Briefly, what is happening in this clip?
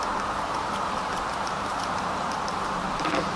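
Steady hiss with faint scattered ticks.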